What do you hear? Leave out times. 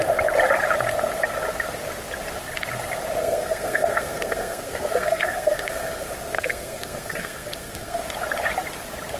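Underwater sound picked up by a camera on a coral reef: a steady hum of a few wavering tones that swells and fades, with scattered clicks and gurgles of water.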